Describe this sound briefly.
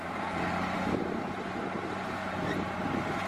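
Diesel engine of heavy earthmoving machinery running at a steady speed, a continuous low drone.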